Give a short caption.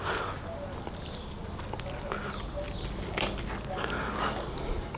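Hand pruning shears snipping through fine ficus roots.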